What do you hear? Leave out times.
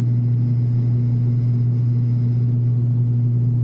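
Turboprop airliner's engine and propeller, heard inside the cabin during takeoff and climb: a loud, steady drone with a deep hum.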